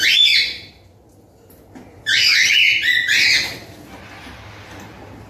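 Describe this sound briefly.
Cockatiels calling.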